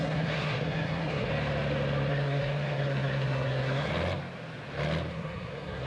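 Pro Stock pulling tractor's turbocharged diesel engine running at full throttle under load as it drags the weight sled. About four seconds in it drops off briefly, surges once near the five-second mark, then runs steady again.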